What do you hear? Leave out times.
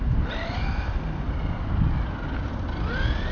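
Radio-controlled model cars running on tarmac.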